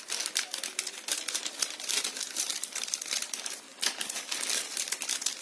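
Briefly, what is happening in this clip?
Clear plastic packaging bag crinkling and rustling in irregular crackles as hands unwrap a glue gun from it.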